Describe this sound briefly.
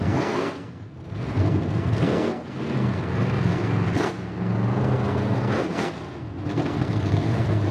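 Supercharged gasser drag-racing engines.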